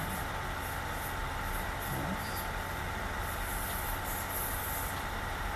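Steady background hiss and low electrical hum of a lecture-room recording, with a thin high whine running through it. A faint, distant voice comes through briefly about one and a half seconds in.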